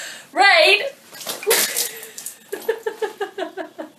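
A woman gives a loud, high squeal, then there is a short splash of water, and then a quick run of laughter.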